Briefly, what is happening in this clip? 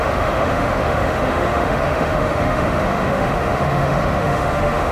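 Steady loud rush of flowing river water.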